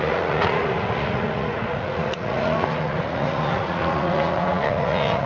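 Several race cars' engines running at racing speed around a circuit, overlapping engine notes that rise and fall in pitch as the cars accelerate and change gear.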